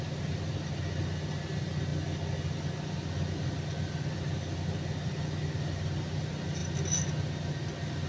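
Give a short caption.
Steady low machine hum, unbroken and even, from running machinery.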